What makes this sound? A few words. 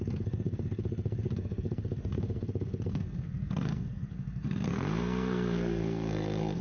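ATV engine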